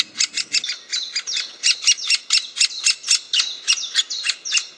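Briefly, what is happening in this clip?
Great spotted woodpecker nestling calling incessantly from the nest hole.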